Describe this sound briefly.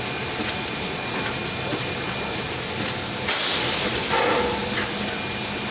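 Steam locomotive standing and hissing steam, with occasional knocks and clanks.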